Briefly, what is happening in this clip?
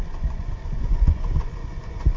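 KTM 300 XC-W two-stroke single-cylinder dirt bike engine being ridden, revving up and down in repeated surges.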